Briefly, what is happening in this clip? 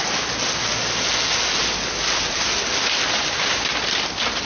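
Garden hose pistol-grip spray nozzle jetting water onto shrubs and ferns, a steady hiss of water hitting leaves.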